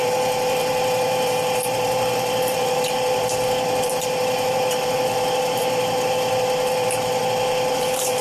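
A steady machine hum at one pitch, with a few faint soft ticks of someone chewing pomelo pulp.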